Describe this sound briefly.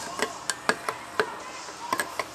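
A metal spoon stirring crushed ice in a glass of milk and banana, clinking irregularly against the glass and the ice with short ringing tones.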